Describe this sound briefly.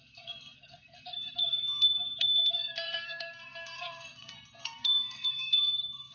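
A herd of goats crowding around, neck bells clinking and ringing as they move, with occasional goat bleats.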